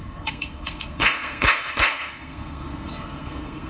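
Cheap toy cap gun firing three sharp cracks about half a second apart, a little over a second in. Several lighter clicks come just before them.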